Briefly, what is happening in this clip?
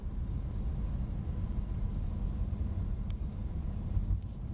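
Engine and road noise inside a moving car's cabin on a wet highway.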